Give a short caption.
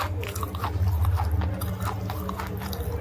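Close-miked chewing of a dry, chalky bar: irregular small crunches and crackles in the mouth, over a steady low hum.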